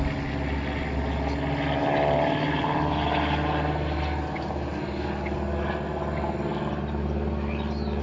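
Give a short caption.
A steady, low mechanical drone, like a motor or engine running, holding one pitch throughout.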